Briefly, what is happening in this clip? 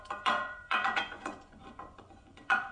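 Irregular metallic clinks and knocks as clamps and metal machine parts are handled and repositioned.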